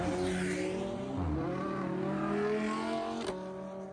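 Car engine accelerating hard, its pitch climbing as it revs, with one sharp pop about three and a half seconds in, then fading as the car pulls away.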